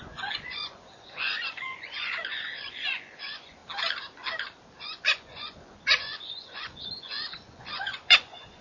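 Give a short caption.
A mixed flock of birds calling together.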